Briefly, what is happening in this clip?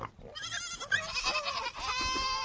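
Sheep bleating.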